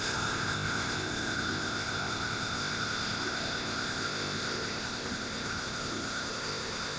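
Steady, unchanging hiss with a brighter band in the upper middle range, and faint short tones now and then underneath.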